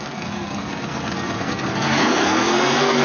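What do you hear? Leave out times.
Monster truck engine revving hard, with rising and falling pitch.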